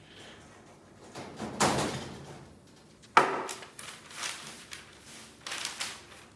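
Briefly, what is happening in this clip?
Masking paper being spread and taped over a wooden workbench: irregular rustling and crackling of the paper, with several sharper, louder crackles.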